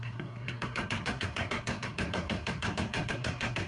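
Fast, even clicking, about seven knocks a second, of a utensil being stirred round against the side of a plastic bucket of cold process soap batter.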